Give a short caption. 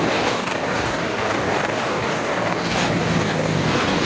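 Motorcycle engine running while riding, its pitch wavering up and down with the throttle.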